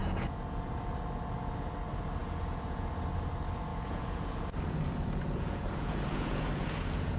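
Boat engine running with a steady drone, mixed with waves and wind on the microphone.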